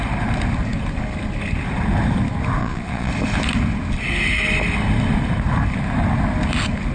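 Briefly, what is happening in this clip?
Sea kayak being paddled through light chop: paddle blades dipping and the water sloshing against the hull, over a low rumble of wind on the microphone.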